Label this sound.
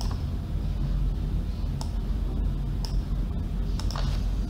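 computer mouse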